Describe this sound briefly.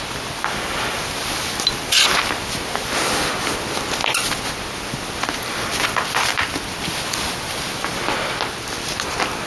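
Puppy playing with and chewing plush toys: scattered soft clicks and rustles, with a couple of sharper, louder ones.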